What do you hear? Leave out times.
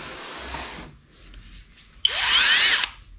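HOTO 12V brushless cordless drill/driver run in a series of short trigger bursts, the motor spinning up with a rising whine; in the two longest bursts the whine wavers quickly up and down.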